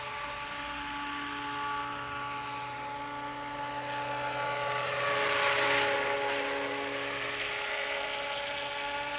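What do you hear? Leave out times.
500-size radio-controlled Bo 105 scale helicopter with a four-blade main rotor in flight: a steady, several-pitched mechanical whine over a rushing rotor sound.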